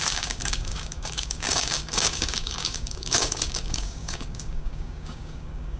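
Plastic wrapping on a trading-card box crinkling and tearing in several short bursts as the box is unwrapped, the sharpest burst about three and a half seconds in.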